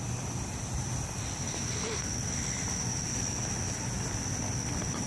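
Night insects trilling steadily at one high pitch, over a faint low hum, with a faint click about one and a half seconds in.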